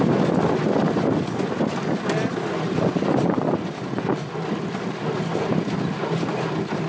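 Fordson Major tractor engine running steadily while driving a Bamford BL30 small square baler as it bales hay, with wind buffeting the microphone.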